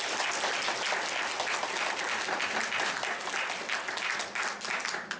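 Audience applauding, a dense run of many hands clapping that thins out and stops near the end.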